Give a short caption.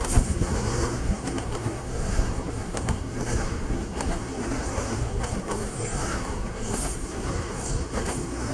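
Double-stack intermodal train's container well cars rolling past: a steady rumble of steel wheels on rail with clickety-clack over the joints and many short high wheel squeals.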